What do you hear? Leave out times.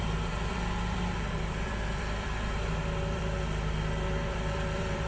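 Komatsu PC2000 hydraulic mining excavator's V12 diesel engine running steadily under a constant low rumble.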